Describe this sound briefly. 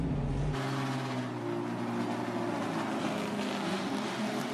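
Vintage racing car engines revving up and down, heard from inside the cockpit, with the pitch climbing and dropping repeatedly.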